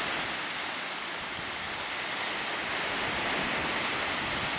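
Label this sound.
waves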